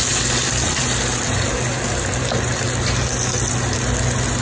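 Hot oil sizzling steadily around Egyptian fava-bean falafel balls deep-frying in a pan, busiest around a fresh ball of raw dough just dropped in. A single light click about two and a half seconds in.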